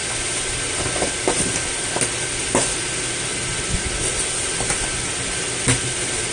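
A few sharp taps and scrapes of kittens' paws on a cardboard box, the loudest about two and a half seconds in and another about five and a half seconds in, over a steady hiss.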